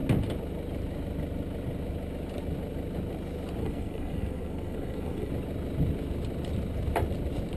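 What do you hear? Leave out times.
Nissan Navara D22 4WD's engine running steadily at low revs, close to idle.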